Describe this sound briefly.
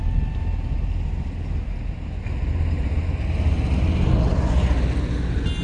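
Road traffic on the bridge: a steady rumble of passing vehicles.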